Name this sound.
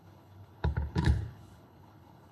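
pouring liquid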